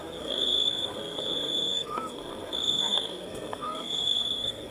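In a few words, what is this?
cricket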